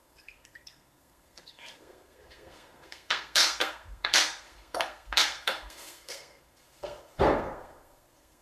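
A run of sharp clicks and taps from condiment bottles and containers being handled over a glass mixing bowl, about eight of them starting about three seconds in. One heavier knock follows near the end.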